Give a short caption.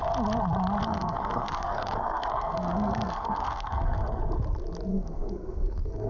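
Muffled underwater rumble and sloshing from a submerged camera moving through the water.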